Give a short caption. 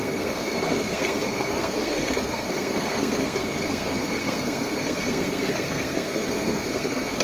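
Bench drill press running with a half-inch Forstner bit boring into soft, beetle-eaten wood: a steady motor hum with a high whine.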